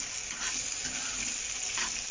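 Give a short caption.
Sliced onions sizzling in hot oil in a kadai, with a steady hiss. A metal spoon scrapes and clicks against the pan at irregular intervals as the onions are stirred.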